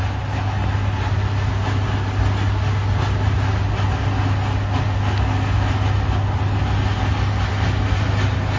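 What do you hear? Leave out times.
Steady low hum with an even rushing noise over it, unbroken throughout.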